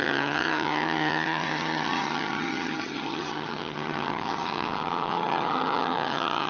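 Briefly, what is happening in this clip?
Small mini bike engines revving as the bikes race, their pitch rising and falling with the throttle.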